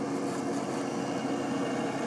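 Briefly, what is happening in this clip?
Radio-controlled scale crawler trucks running on a dirt trail, a steady mechanical hum from the drivetrain.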